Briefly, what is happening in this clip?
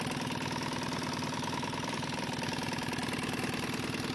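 Prototype Hybrid Rotary Engine, a crankless opposed-piston engine with a rotary valve, running steadily with a fast, even firing beat.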